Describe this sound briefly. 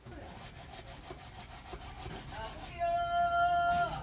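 Raw potato being grated by hand on a flat metal grater: a steady, rapid rasping of strokes.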